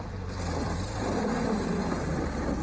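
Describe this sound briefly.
4WD SUV engines revving hard while doing wheelspins and skids through mud and gravel.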